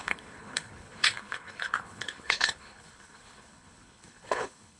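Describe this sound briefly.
A metal tool prying the cap off a VW Golf Mk4 rear shock absorber's top mount.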